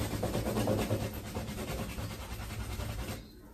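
Shaving brush working lather, a steady wet scratchy swishing of rapid brush strokes that stops about three seconds in.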